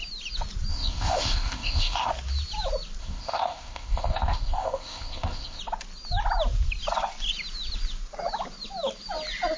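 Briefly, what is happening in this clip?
Free-range chickens clucking, over a dense run of short, high chirps throughout.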